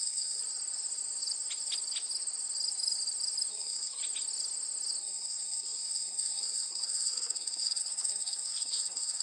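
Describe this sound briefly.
Steady chorus of crickets trilling without a break in two high pitches, with short high chirps here and there.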